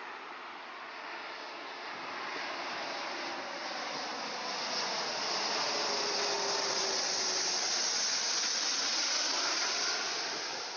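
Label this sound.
jet airliner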